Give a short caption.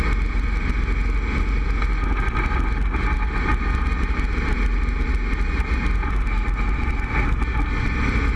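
Open-top Cobra roadster driving at a steady cruise: engine running with wind rushing past the open cockpit.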